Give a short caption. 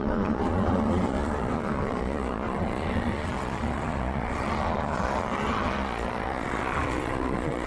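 Steady rumble and hiss of vehicle traffic: a busy city street's background noise.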